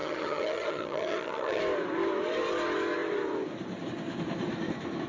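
Nickel Plate Road 765's steam chime whistle blowing several notes at once, the pitch wavering as it is worked, then cutting off about three and a half seconds in. The steady noise of the passing train on the rails continues after it.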